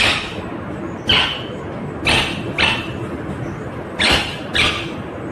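Indian ringneck parakeet giving six short, sharp calls, some in quick pairs.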